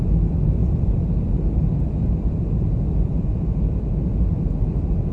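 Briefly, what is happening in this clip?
Steady low rumble of a jet airliner cabin on approach, engine and airflow noise heard from a window seat.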